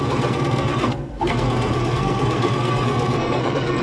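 Brother NS10 electric sewing machine running at a steady speed, stitching fabric; it stops for a moment just over a second in, then runs on.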